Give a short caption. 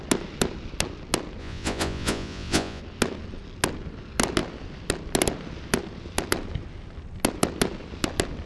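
Fireworks display.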